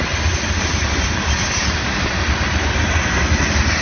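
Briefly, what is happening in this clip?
Freight train of covered hopper cars rolling past: a steady, loud low rumble of steel wheels on rail.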